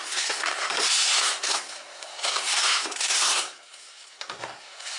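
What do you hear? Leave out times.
Plastic cling wrap crinkling and tearing as it is pulled out and wrapped around a cut squash.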